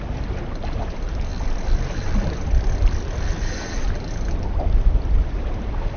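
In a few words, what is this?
wind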